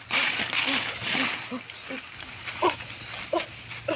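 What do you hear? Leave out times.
Dry leaves and twigs rustling and scraping as they are swept aside by hand.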